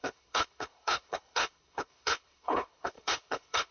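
Window blind slats clicking and clattering as a cat paws them back and forth: short, sharp clicks in an uneven run of about three or four a second, with one longer, louder rattle about two-thirds of the way through.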